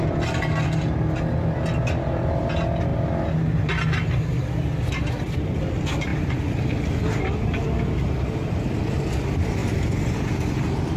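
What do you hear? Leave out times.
Steady low vehicle rumble, with occasional sharp metal clinks and knocks from steel tire tools working the bead of a tubeless truck tire off its steel rim.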